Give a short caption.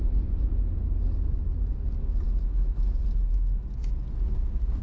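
Car driving at low speed: steady low engine and road rumble with a faint hum. A few brief light clicks or knocks.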